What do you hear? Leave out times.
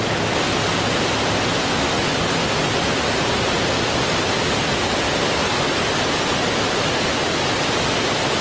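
Steady rushing of water spilling over a concrete low-head dam, an even, unbroken noise.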